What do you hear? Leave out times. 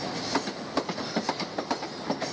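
Class 375 electric multiple unit rolling slowly through pointwork, its wheels clattering steadily over the rail joints and crossings.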